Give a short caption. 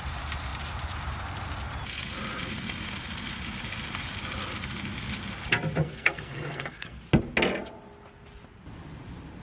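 Steady hissing from a wood fire burning in an offset smoker.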